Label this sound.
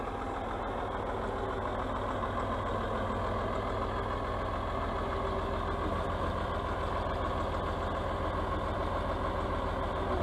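excavator engine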